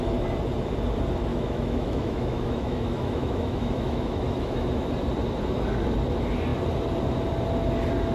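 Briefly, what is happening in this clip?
Indoor skydiving wind tunnel running: the fans and rushing air make a steady, loud rumble with a faint steady hum riding on it, heard from outside the glass flight chamber.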